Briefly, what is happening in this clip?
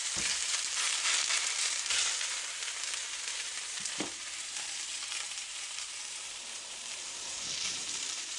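Cubes of New York strip steak searing in hot olive oil in a preheated cast iron skillet.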